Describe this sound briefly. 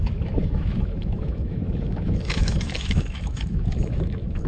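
Wind buffeting the microphone and small waves lapping against a bass boat's hull, with scattered light clicks.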